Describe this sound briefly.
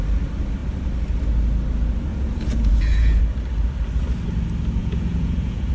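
Steady low rumble of a car heard from inside the cabin.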